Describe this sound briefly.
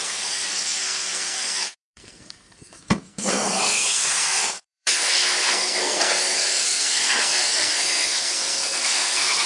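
High-pressure water spray from a car-wash wand, a loud steady hiss. It cuts off abruptly several times and starts again.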